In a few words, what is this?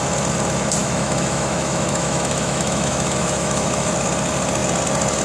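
small engine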